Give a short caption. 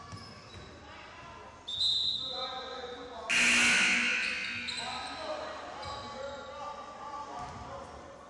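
A basketball dribbled and bouncing on a hardwood gym floor during a game, echoing in a large hall.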